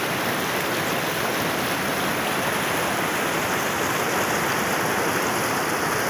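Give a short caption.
Flood-swollen river rushing over rocks and rapids: a steady, unbroken rush of muddy floodwater.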